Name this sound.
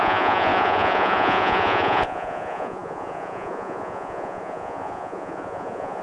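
crowd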